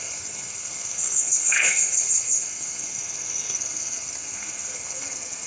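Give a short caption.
Insects chirping in a steady high-pitched drone.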